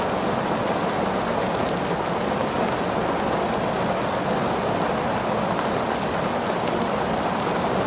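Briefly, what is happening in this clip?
Heavy rain falling steadily on a parking lot, an even hiss of drops that does not let up.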